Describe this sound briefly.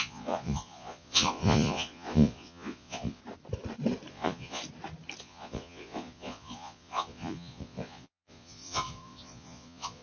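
Biting, crunching and chewing of water-soaked terracotta claypot pieces.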